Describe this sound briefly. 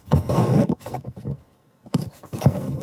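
Hand embroidery close to the microphone: an embroidery needle pushed through fabric and pink thread drawn through it for chain stitch, with fingers rubbing and scraping the cloth.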